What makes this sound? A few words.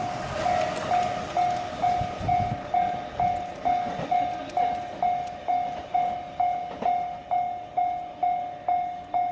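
level crossing bell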